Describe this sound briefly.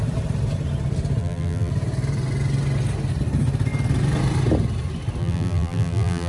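Motorcycle engine pulling a remorque tuk-tuk, running steadily under road noise, heard from the passenger carriage.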